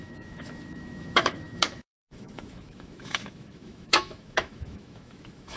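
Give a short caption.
Slab wood and board offcuts tossed one at a time into the cargo bed of a utility vehicle.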